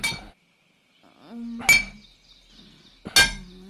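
Hammer striking stone to carve it: three sharp, ringing clangs about a second and a half apart.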